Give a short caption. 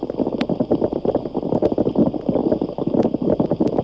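Underwater recording of a school of 200 or more sea catfish sounding together: a dense, continuous bubbling crackle of many small clicks, like a coffee percolator.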